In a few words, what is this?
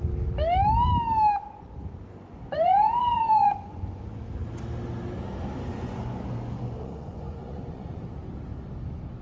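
siren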